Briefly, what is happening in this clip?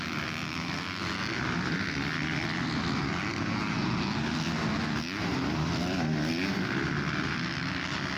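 Several motocross bikes' engines revving, their overlapping engine notes rising and falling as the riders work the throttle around the dirt track.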